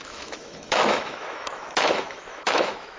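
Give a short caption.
Handgun shots on an outdoor range.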